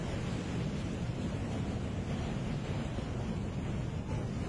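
Flash-flood torrent of muddy water and rocks rushing down a mountain valley, a loud, steady, deep rush with no letup.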